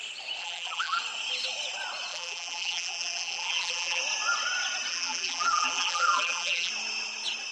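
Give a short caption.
Jungle wake-up sounds from a BabyZoo Sleep Trainer children's alarm clock: a dense mix of recorded bird calls and chirps over a steady high hum.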